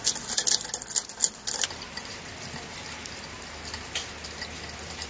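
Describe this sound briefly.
Heavy rain falling: a dense, steady hiss of rain on wet surfaces and puddles.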